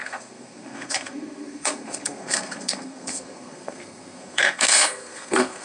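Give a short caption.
Irregular sharp clicks and light metallic taps of hands working a fan cable's plug onto the CPU fan header in the cramped space behind a Noctua NH-D14 heatsink, with fingers and plug knocking against the heatsink and the metal case.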